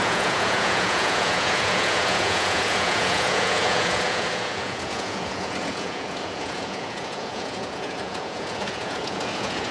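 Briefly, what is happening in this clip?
Three-rail O-gauge model trains rolling on the track layout: a steady rush of metal wheels on rail with clickety-clack over the track joints.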